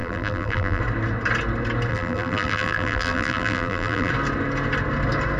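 Toyota Aygo 1.0 rally car heard from inside the cabin at speed on gravel: the three-cylinder engine runs hard under steady tyre and road noise, with loose stones clicking and rattling against the underbody every so often.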